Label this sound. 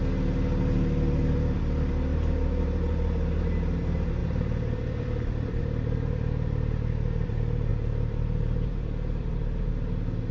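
vehicle engine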